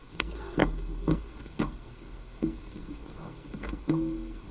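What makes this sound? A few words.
hex key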